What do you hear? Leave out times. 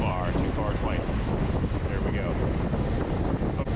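Steady rushing of moving air buffeting the microphone, loud and unbroken, with faint voices underneath.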